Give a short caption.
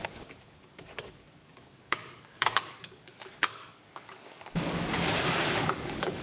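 Small metallic clicks and clinks from a car cooling-system thermostat being handled against its metal housing.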